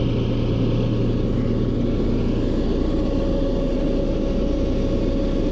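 Tractor engine running steadily under a constant drone, driving a hay grinder that is now turning in its correct counterclockwise direction.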